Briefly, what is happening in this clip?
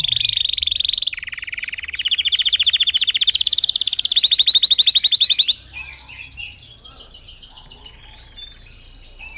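Red factor canary singing.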